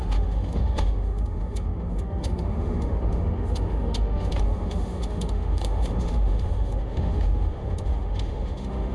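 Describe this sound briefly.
Steady low rumble of a car in motion, heard inside the cabin, with scattered light clicks and rattles.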